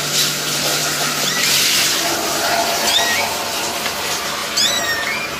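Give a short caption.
Newborn kittens mewing over and over.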